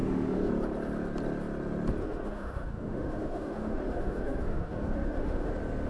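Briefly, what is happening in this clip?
Motorcycle engine running.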